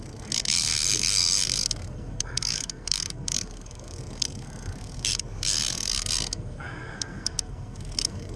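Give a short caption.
Fishing reel being cranked against a hooked fish, giving several short spells of mechanical whirring and ratcheting, over a steady low rumble of the boat running.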